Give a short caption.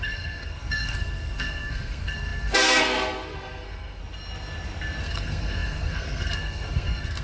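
Union Pacific freight train led by three diesel locomotives approaching with a steady low diesel rumble.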